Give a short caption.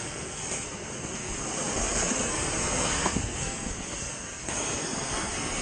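Rushing whitewater of a steep river rapid, heard close up from a kayak running it. The loud, even rush surges up and down, with water and wind buffeting on the microphone.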